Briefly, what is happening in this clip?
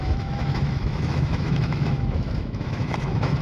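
Roar wooden roller coaster train running the track: a loud, continuous rumble and rattle of the wheels on the wooden track.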